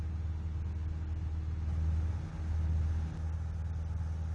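Cessna 172's piston engine and propeller droning steadily in the cabin in flight, a loud low hum that swells briefly a little past the middle.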